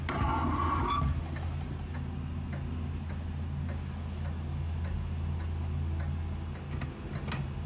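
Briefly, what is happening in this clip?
Steady faint ticking under a low hum.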